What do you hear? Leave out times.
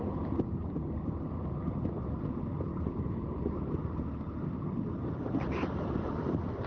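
Shallow stream water running over a concrete channel bed, a steady hiss.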